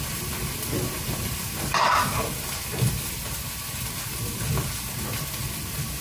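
A spoon scooping fried mushrooms out of a frying pan, with one short, loud scrape against the pan about two seconds in and quieter scoops otherwise.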